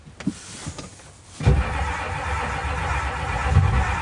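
Cold start of a Ford F-250's 7.3-litre IDI V8 diesel: quiet for about a second and a half, then the engine suddenly comes in and keeps running steadily with a heavy low pulsing.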